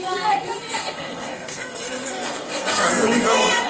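Audience chatter: several people talking at once, growing louder near the end.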